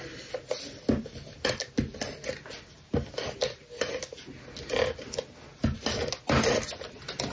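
A sheet of card stock handled on a craft mat: scattered light rustles, slides and taps of paper, with two louder rustles near the end.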